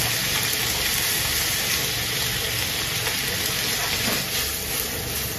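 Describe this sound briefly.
Cabbage and bacon sizzling in oil in a nonstick frying pan as they are tossed with silicone-tipped tongs, with a few light taps and scrapes of the tongs against the pan, over a steady low hum.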